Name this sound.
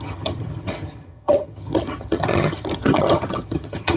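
bouncing ball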